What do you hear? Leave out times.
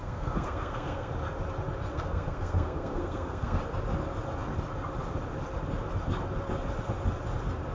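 Loaded coal hopper wagons of a long freight train rolling past with a steady low rumble.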